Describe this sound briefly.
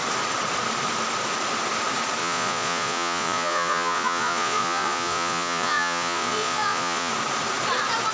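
A steady, loud hiss with a constant high-pitched hum running through it, with faint voices talking now and then underneath.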